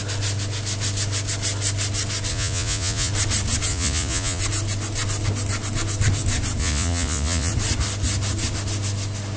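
Wet sponge scrubbed briskly back and forth on the deck of a Technics SL1210MK2 turntable, a quick, even rhythm of rubbing strokes.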